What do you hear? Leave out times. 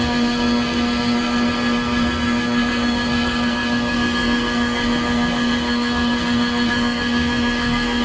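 A steady, unchanging electrical-sounding hum: one low tone with many overtones above it.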